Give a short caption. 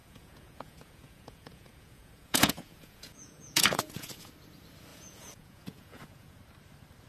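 Bamboo poles and sticks knocking together.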